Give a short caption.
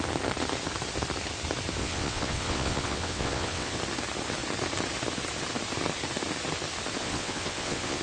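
Heavy rain falling steadily on pond water and the leaves of trees, a continuous even hiss.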